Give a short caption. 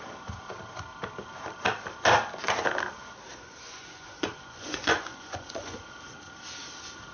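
Scattered clicks and knocks of plastic Hot Wheels track pieces and playset parts being handled and pressed together on carpet.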